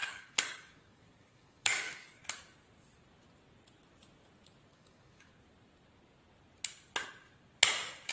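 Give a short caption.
A desktop stapler is pressed shut, driving staples through folded fabric. It makes sharp clicks in close pairs.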